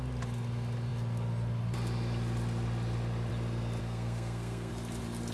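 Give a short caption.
Engine of a heavy work machine running at a steady speed with an even, unchanging drone.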